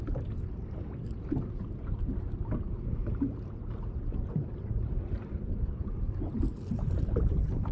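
Wind rumbling on the microphone over water lapping against a small aluminium boat's hull, with a few faint light clicks.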